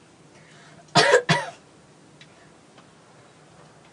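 A girl coughing twice in quick succession, about a second in.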